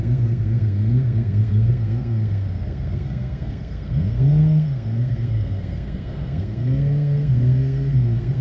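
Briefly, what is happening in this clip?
Off-road vehicle's engine revving in repeated bursts.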